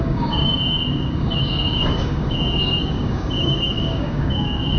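Metro door-closing warning: five steady high beeps, each just under a second long, about one a second, over the low steady rumble of the train standing at the platform.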